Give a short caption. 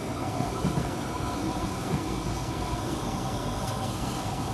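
Steady, loud machinery drone of a commercial kitchen's frying station.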